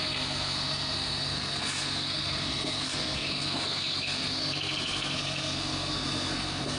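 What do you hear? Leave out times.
A hydro-oxygen 'bubble' facial beauty machine running.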